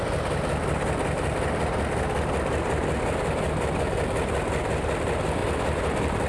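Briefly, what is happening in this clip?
Radial aircraft engine on a ground-run stand, running steadily with its propeller spinning: a loud, continuous engine and propeller drone.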